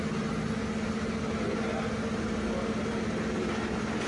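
Steady mechanical hum with a constant low tone over background noise, with a brief burst of noise near the end.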